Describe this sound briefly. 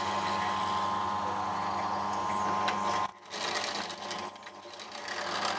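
Drill press running, its bit boring a hole through a small block of wood, with a steady motor hum.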